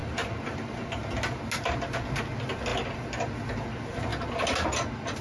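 Irregular light clicks and knocks from a hand-cranked Stampin' Cut & Emboss die-cutting machine as a die and cardstock are cranked through it, with the sharpest clicks about one and a half seconds in and near the end.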